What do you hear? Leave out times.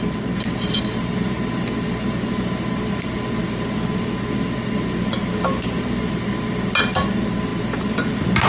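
Kitchen scissors snipping through an octopus tentacle.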